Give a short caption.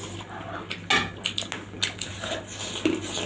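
Eating rice and lentil soup by hand from steel plates: wet chewing and the squish of fingers mixing rice on the plate. A few sharp clicks.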